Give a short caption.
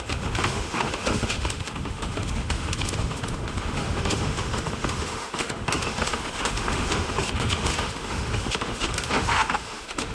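Mountain bike rolling over a rough stone-paved trail: tyres rumbling over rock, with constant rattling and clicking knocks from the bike as it crosses loose and uneven stones.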